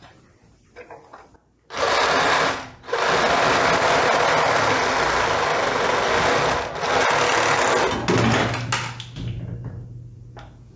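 Bauer 20-volt cordless reciprocating saw with a metal-cutting blade running and sawing through an old, heavily corroded water heater anode rod. It starts about two seconds in, breaks off briefly, runs on steadily for about five seconds, then tapers off with a low hum near the end.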